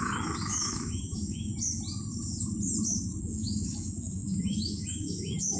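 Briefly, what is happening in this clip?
Crows cawing on and off, about ten single caws, over steady chirping of small birds and a low background rumble.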